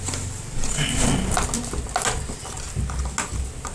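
Scattered small clicks and taps of a nut being hand-tightened onto the axle of a plastic toy ride-on car wheel, the sharpest about two and three and a half seconds in.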